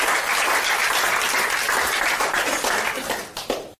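Audience applauding, a dense patter of many hands clapping that thins out near the end and then cuts off abruptly.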